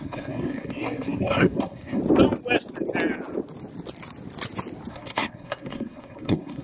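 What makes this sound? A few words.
horse hooves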